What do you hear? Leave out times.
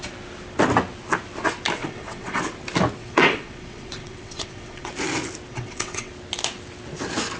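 Scattered light clicks and taps of small objects being handled.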